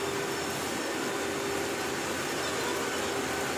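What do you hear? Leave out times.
An Indian Railways electric locomotive moving slowly through a station in the rain.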